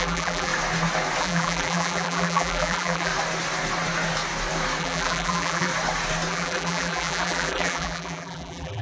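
Water pouring from the inlet pipe into a Sunplast plastic water tank as it fills, a steady splashing rush with a low hum under it; it eases off a little near the end.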